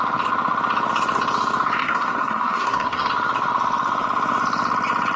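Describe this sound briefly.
Two-wheel walking tractor engine running steadily with a fast knocking beat as it pulls a plough through potato rows to lift the potatoes.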